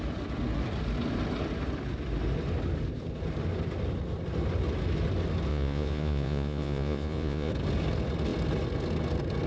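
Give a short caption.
Spinning cloth brushes and water spray of a PDQ Tandem SurfLine automatic car wash scrubbing the car, heard from inside the cabin as a steady, deep wash of noise.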